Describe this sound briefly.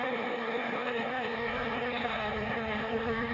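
Brushless motors and propellers of a 450-size quadcopter, heard from its onboard camera.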